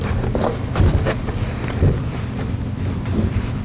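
Handling noise from rubber straps being pulled and fastened around an inspection pole, clamping a battery holster on: a few light knocks and taps, the loudest about one and two seconds in.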